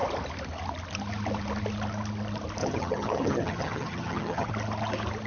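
Steady low drone of an aircraft flying overhead, coming in about a second in, over faint crackling of water around the boat.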